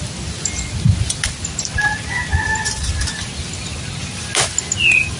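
A few sharp snaps a second or more apart, stems broken off by hand as leaves are picked. A distant rooster crows about one and a half seconds in, and a small bird gives two short falling chirps near the end.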